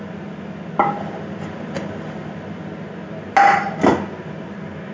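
A wooden spoon and a nonstick pan knocking against a steel plate while hot butterscotch is scraped out of the pan. There is a light knock about a second in, then two louder clanks with a short metallic ring about three and a half and four seconds in.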